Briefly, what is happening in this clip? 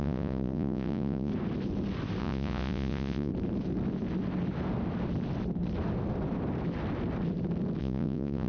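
Heavy wind noise buffeting the microphone at motorway speed on a first-generation Suzuki GSX1300R Hayabusa, over the steady drone of its inline-four engine.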